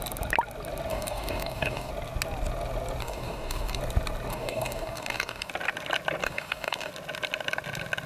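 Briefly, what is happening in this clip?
Underwater sound through a GoPro's waterproof housing on a crab net.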